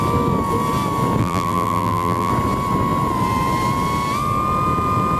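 Small drone's electric motors and propellers whining steadily, heard through its own onboard camera with wind hiss underneath; the pitch steps up a little about three and a half seconds in and drops back just before the end.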